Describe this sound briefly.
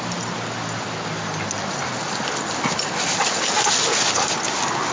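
Weimaraners galloping through long grass close by.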